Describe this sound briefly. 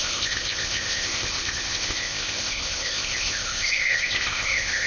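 Steady rushing and splashing of water in a garden pond, with birds chirping and twittering over it.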